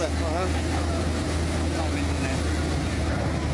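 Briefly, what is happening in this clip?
A steady low engine rumble from a truck and ferry at the loading ramp, with scattered shouting voices over it.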